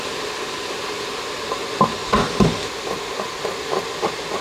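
Chopped onion, celery and leek sizzling steadily in an Instant Pot's inner pot on sauté mode. About two seconds in come three sharp knocks, then a run of lighter taps, about three a second.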